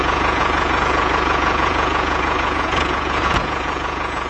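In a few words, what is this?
motor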